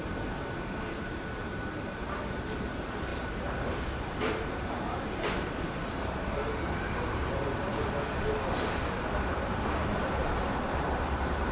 Istanbul, Besşiktaş, out of the noise - quiet details at night
The noise cannot be everywhere at the same time. At night streets can become surprisingly quiet. That can give you the chance to filter out some particular details: you hear the steps of a woman coming home, kids that are still awake, somebody vacuuming the living room and drainage water in the sewers.